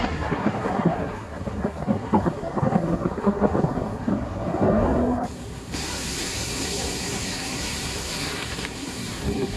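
A thunderclap breaking just after a lightning flash and rumbling heavily for several seconds. It gives way abruptly to a steady hiss of rain.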